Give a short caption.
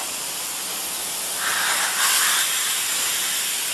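High hiss of a 3000 psi pressure washer's water jet spraying onto plastic lawn chairs, rising and falling as the spray moves across the chair.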